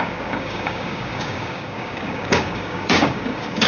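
Plastic clunks and knocks from an HP LaserJet Pro MFP M126nw as its top cover is handled and lifted open to get at the toner cartridge. There is quiet handling first, then three sharp knocks in the second half, a little over half a second apart.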